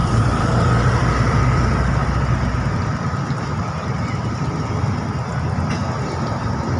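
An engine running at idle: a low steady rumble that falls away about three seconds in.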